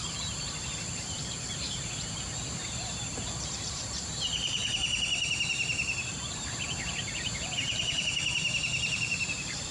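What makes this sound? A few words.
bird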